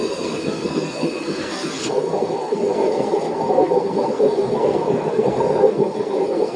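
Dry sand being pressed and poured by gloved hands into a wooden casting box: a dense, gritty rustle of grains, changing character about one and a half seconds in.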